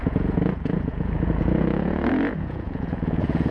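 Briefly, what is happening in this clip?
Honda CRF four-stroke dirt bike engine heard close up from on the bike, revving up and down on a tight trail.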